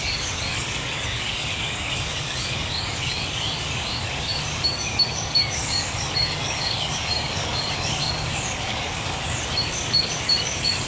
Rissen, Hamburg, Deutschland - the bird in springmood
although its about zero Celsius